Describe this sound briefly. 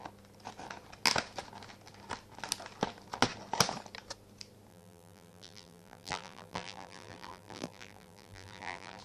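Scissors cutting through cardboard toy packaging, with the card crinkling and crackling as it is handled: irregular sharp snips and crackles, a few of them louder.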